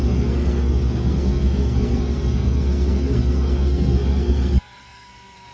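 Steady machine-like noise: a strong low hum under an even hiss, cutting off abruptly about five seconds in, leaving quiet room tone with a faint high steady tone.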